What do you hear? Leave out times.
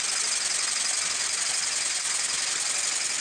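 3D-printed plastic oscillating-cylinder engine running fast on pressurised air fed through a tube: a loud, steady hiss of rapid, even exhaust puffs as the cylinder rocks and its ports switch between the high-pressure and exhaust sides.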